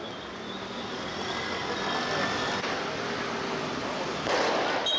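Outdoor street noise with indistinct voices, and a single loud crash about four and a half seconds in that rings briefly.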